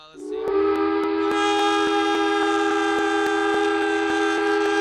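Train horn blown in one long, steady multi-tone chord, starting about half a second in. It is the celebration signal that a participant has raised $100.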